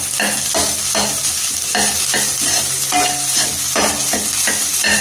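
White plastic spatula scraping and tapping against a non-stick kadai, stirring diced boiled potatoes frying in oil with onion and curry leaves. Strokes come about two or three a second over a steady sizzle.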